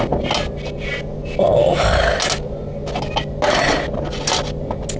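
Small plastic toys and accessories clicking and tapping as they are handled and set down on a toy barn floor: a handful of separate sharp clicks spread through, with a short rustle about two seconds in.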